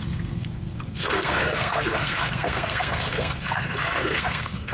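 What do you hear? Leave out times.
Hands splashing and sloshing in shallow muddy water at a pond's edge.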